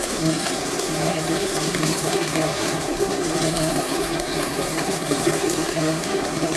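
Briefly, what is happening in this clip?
Water from a scrub-sink faucet running steadily into the basin while hands and forearms are rinsed under the stream with plain water.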